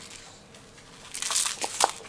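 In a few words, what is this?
kitten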